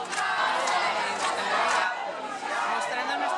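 A crowd of demonstrators shouting together, many voices overlapping.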